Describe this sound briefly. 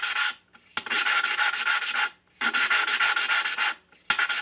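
Valve face being ground against its seat with lapping compound, a hand-spun suction-cup lapping stick rubbed back and forth on a 1984 10HP Briggs and Stratton engine valve.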